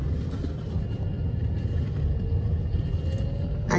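Car driving, heard from inside the cabin: a steady low rumble of engine and road noise, with a faint whine slowly rising in pitch in the second half.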